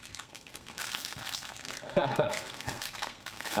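Crinkling and rustling of a trading-card pack wrapper being handled and opened, an irregular run of small crackles.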